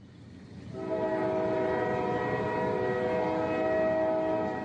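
Train horn sounding one long chord of several tones, held for about four seconds, over the rumble of a moving train that swells in over the first second.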